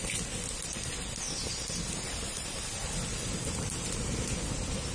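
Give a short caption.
Cooking oil poured in a steady stream from a plastic jar into a hot aluminium kadai, with a few faint crackles from the wood fire under the pan.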